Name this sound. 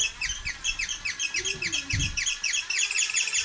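electric motor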